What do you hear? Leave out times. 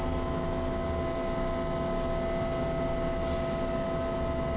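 Steady hum of several level tones from an Otis hydraulic elevator, heard inside the cab.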